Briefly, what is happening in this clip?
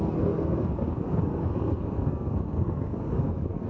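KTM motorcycle engine running while riding, over steady wind and road noise.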